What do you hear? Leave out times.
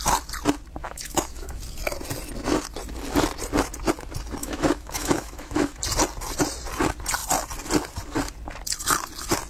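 Close-miked crunching and chewing of matcha ice: one bite after another in quick succession, ice cracking and grinding between the teeth.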